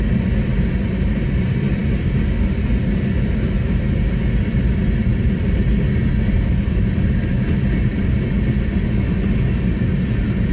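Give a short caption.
An empty coal train's open-top gondola cars rolling past on the track: a steady rumble of steel wheels on rail.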